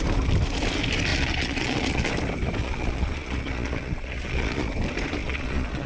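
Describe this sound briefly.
Mountain bike riding down a loose rocky trail, heard from a rider-mounted camera. The tyres crunch and clatter over stones, the bike rattles, and wind buffets the microphone.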